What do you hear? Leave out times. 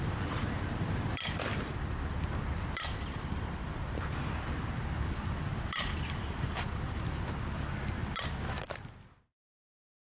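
Softball bat hitting the ball again and again in batting practice.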